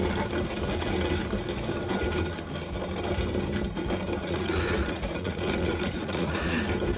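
Kalita Dia Mill cast-iron hand coffee grinder being cranked by its flywheel, grinding coffee beans with a steady, dense crackling rattle.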